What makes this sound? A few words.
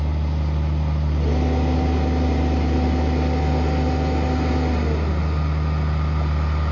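truck engine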